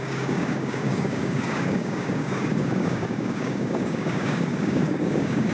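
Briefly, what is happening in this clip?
Wind buffeting the microphone over the steady rush and splash of water past a boat moving fast through choppy water.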